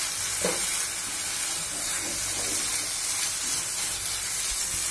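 Grated carrot halwa sizzling in a non-stick frying pan while a spatula stirs through it, with a few light scrapes.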